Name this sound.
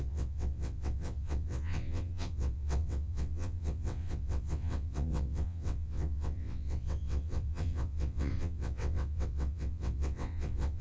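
clicking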